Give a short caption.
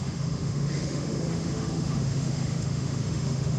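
Steady outdoor background rumble and hiss, of the kind road traffic makes.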